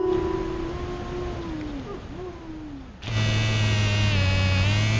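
A drawn-out howl slides down in pitch and fades. About three seconds in, a steady buzz starts suddenly and holds.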